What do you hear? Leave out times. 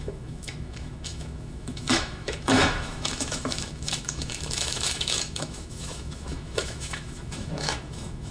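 Trading cards and plastic card holders being handled: scattered soft clicks and rustles.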